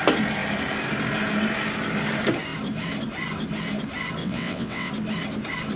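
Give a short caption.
HP Smart Tank 513 inkjet printer printing a copy.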